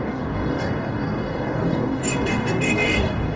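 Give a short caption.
Steady engine noise of a jet aircraft flying overhead.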